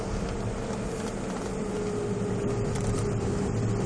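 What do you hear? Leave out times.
Car heard from inside the cabin while driving: a steady low engine hum with tyre and road noise.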